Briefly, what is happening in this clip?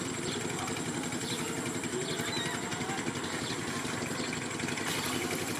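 A small engine running steadily at constant speed, with a fast, even pulse.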